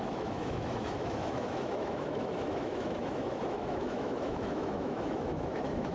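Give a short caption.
Narrow-gauge train running, a steady rumble of wheels on rail heard from beside the carriages.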